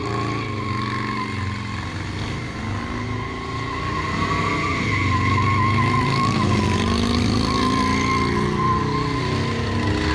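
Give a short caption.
Motorcycle engines revving up and down while a rear tyre spins and squeals in a long, unbroken wavering squeal as the bikes do donuts on wet asphalt.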